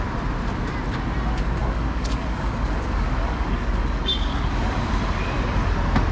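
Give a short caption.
Steady city road traffic.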